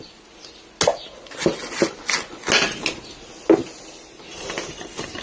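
Sharp clicks and knocks of handling as the halves of a freshly cut watermelon are moved about on a cloth-covered table, about seven in quick succession and then softer ones.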